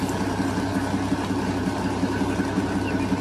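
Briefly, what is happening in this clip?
Vehicle engine idling steadily, a low, even hum.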